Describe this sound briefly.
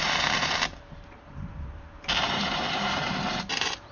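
Arc welding on the car's rusted sheet metal.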